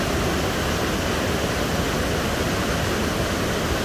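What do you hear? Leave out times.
Whitewater rapids of the upper Niagara River rushing over shallow rocky ledges, loud and steady throughout.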